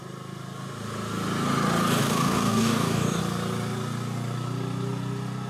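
A motor vehicle passing: a low engine hum swells to its loudest about one and a half seconds in, with a rush of tyre and wind noise at the peak, then fades away.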